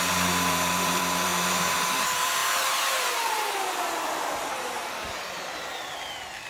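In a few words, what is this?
hammer drill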